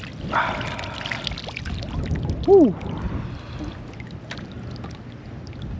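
Water splashing and trickling at the side of a kayak as a hooked redfish is brought in, with scattered light clicks and knocks of handling. A short falling tone about two and a half seconds in is the loudest moment.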